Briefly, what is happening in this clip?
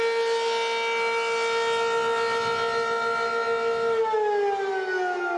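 ACA P-15 rotating outdoor warning siren sounding the attack signal.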